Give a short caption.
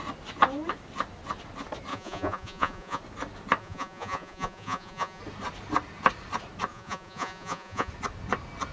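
Kitchen knife chopping lemongrass on a wooden cutting board.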